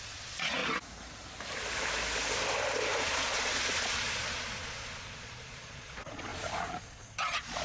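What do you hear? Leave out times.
Food sizzling in a hot cooking pan while it is stirred, with a utensil scraping and knocking against the pan about a dozen times at irregular intervals.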